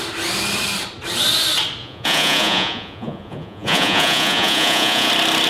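Cordless drill boring into a cedar frame in about four runs: a short burst around a second in speeds up, and the longest, loudest run starts about three and a half seconds in.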